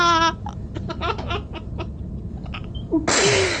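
A man sobbing: a wavering crying wail at the start, then quiet catching sniffles, and a loud snotty sobbing breath lasting most of a second about three seconds in.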